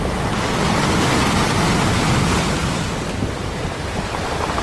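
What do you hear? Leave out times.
Sea waves breaking against rocks on a beach.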